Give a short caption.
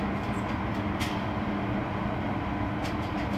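Bucyrus 495HR electric rope shovel running as it swings its upper works: a steady electric hum and whine with several held tones.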